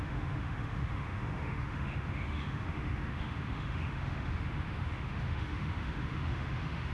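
Outdoor park ambience: a steady low rumble, with a few faint bird chirps from about a half to three and a half seconds in.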